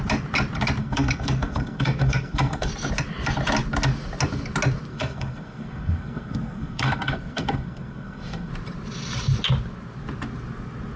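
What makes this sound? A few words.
screwdriver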